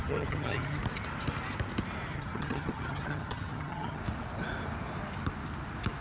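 A basketball bouncing on an outdoor hard court and players' feet moving, heard as scattered, irregular thuds. Faint shouts from the players come in now and then.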